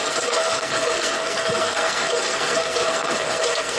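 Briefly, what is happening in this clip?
Rain dripping and pattering steadily, many small drops falling.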